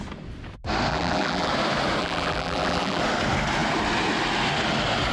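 Water pouring over the lip of a small concrete spillway onto a metal mesh grate: a loud, steady rush that starts suddenly about half a second in.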